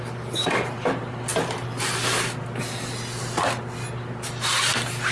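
A few knocks and a scraping slide as a Briggs & Stratton vertical-shaft small engine is handled and turned around on a workbench.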